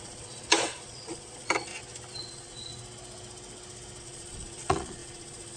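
Hard plastic clicks and knocks from handling a car tail-light housing and twisting a signal-light bulb socket into it: a handful of sharp separate clicks, the loudest about four and a half seconds in, over a steady low hum.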